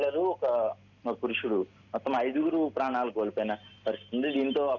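A reporter speaking over a telephone line, the voice thin and narrow like a phone call, with a steady low hum underneath.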